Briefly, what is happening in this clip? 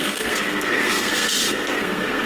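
Potter's wheel running with a steady hum while wet hands squelch and slosh against the spinning clay and slip, pulling up the walls of a tall vase.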